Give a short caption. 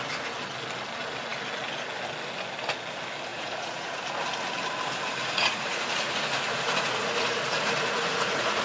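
Model railway train running on the track.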